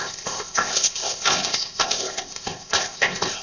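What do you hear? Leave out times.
Garlic and onion frying in oil in a nonstick frying pan, sizzling, while a wooden spoon stirs and scrapes the pan with many small clicks.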